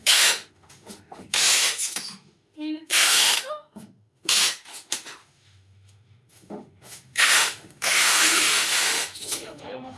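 Packing tape pulled off a handheld tape dispenser in about six ripping strips as a cardboard box is taped shut. The longest pull comes near the end and lasts over a second.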